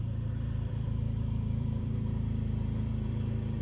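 Ride-on lawn mower engine running steadily, an even hum.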